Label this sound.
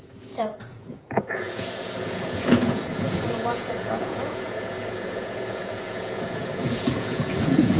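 water tap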